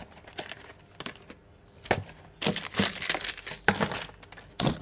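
Plastic packaging of a building-block minifigure set crinkling and rustling, with a denser stretch of rustling about halfway through. Small hard plastic pieces clatter out onto a table in several sharp clicks.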